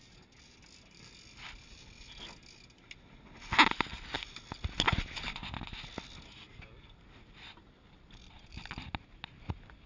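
Knocks and scraping from gear being handled on a small fishing boat: a burst of sharp knocks and clatter about three and a half seconds in, lasting a couple of seconds, then a few fainter knocks near the end.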